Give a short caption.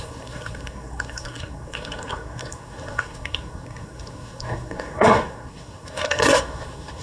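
Food-preparation handling sounds over a glass bowl of raw chicken. Salt and pepper go in, buttermilk is poured in, and the pieces are mixed wet by gloved hands.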